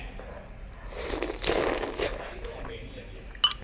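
Close-miked eating sounds: a loud, noisy slurp of spicy broth lasting about a second, in the middle. Near the end, a single sharp clink of the metal spoon against the ceramic bowl.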